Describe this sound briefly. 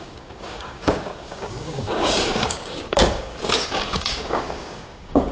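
Unpacking a large thin plastic sheet from a cardboard box: scattered sharp knocks and taps of the sheet and cardboard.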